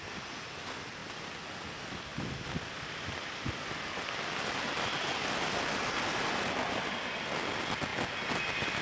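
Steady hiss of road traffic, growing louder over the second half.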